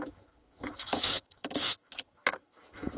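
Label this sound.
screwdriver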